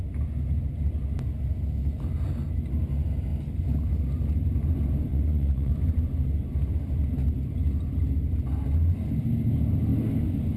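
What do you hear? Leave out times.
Stock 2005 Mustang GT's 4.6-litre V8, heard from inside the cabin.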